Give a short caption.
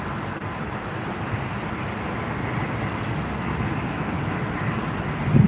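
Steady, distant roar of a business jet's engines as it climbs away after takeoff.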